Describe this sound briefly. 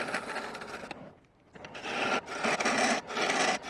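A turning tool cutting into a wooden log spinning on a lathe, throwing shavings.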